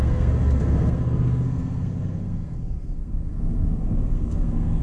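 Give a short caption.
Scania R520's V8 diesel engine pulling steadily with tyre and road rumble, heard inside the truck's cab while driving on a snowy road.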